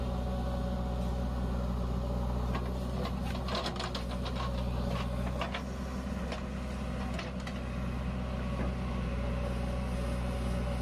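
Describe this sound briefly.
JCB backhoe loader's diesel engine running steadily as it digs earth and loads it into a steel tipper truck body, with several short bursts of clattering from the bucket and falling soil.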